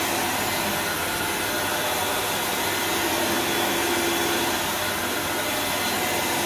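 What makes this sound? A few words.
vacuum cleaner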